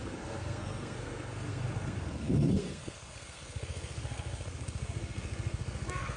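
Low-speed motorbike engine running with a steady pulsing low rumble. A brief louder burst comes about two and a half seconds in.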